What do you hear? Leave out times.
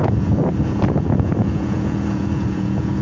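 A vehicle's engine running on the road.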